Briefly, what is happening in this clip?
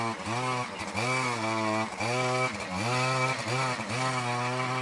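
Two-stroke brush cutter engine running at high speed while its head churns through a pile of dry material.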